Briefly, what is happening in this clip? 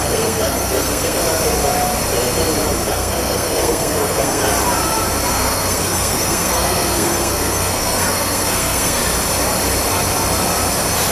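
JNR Class C11 steam tank locomotive standing at a platform, hissing steam steadily, with a crowd talking around it.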